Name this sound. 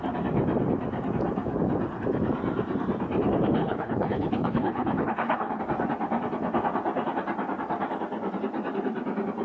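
steam train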